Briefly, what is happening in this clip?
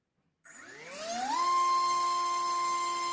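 Racerstar BR2205S 2300KV brushless motor spinning a DALPROP T5040 three-blade propeller on a 3S battery.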